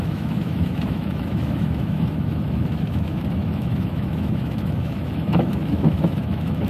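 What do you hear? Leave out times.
A car driving in the rain: a steady low rumble of tyres and engine on a wet road, with rain on the car and a few scattered knocks.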